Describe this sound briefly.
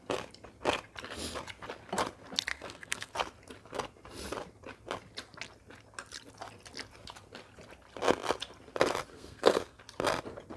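People chewing and biting crisp food close to the microphone, a crunch with each bite.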